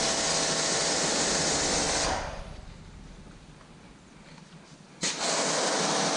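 Kranzle 1122TST electric pressure washer spraying water through a 25-degree nozzle: a steady hiss of spray with the pump motor running beneath it. The spray stops about two seconds in and starts again suddenly near the end for a second burst.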